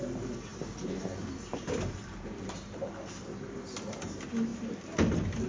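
Indistinct murmur of voices in a classroom, with a single sharp knock a little after four and a half seconds in.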